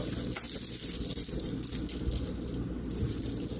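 Beaded necklace strands and metal chains clicking and rustling faintly as they are handled and untangled, a few light clicks over a quiet room.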